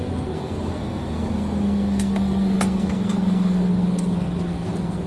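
Cabin noise of an Embraer E-Jet taxiing after landing: its turbofan engines run at low power, with a low hum that slides slowly down in pitch, and a few faint clicks.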